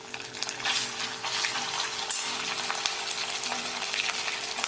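Tadka: cumin seeds and ginger paste sizzling and crackling steadily in hot oil in a kadhai, stirred with a steel spoon.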